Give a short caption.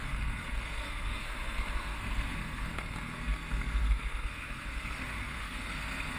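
Dirt bike being ridden, heard from a helmet-mounted camera: the engine's steady drone half buried under wind rush, its pitch rising briefly a couple of times, with a few scattered low thumps.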